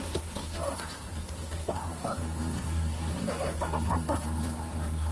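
Chickens clucking: short, scattered clucks from a flock of hens and a rooster, coming more often from about one and a half seconds in, over a low steady hum.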